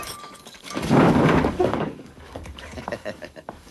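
A drinking glass breaking: a sharp crash with bright tinkling of shards lasting under a second. A louder rush of noise follows about a second in, then a few small clicks.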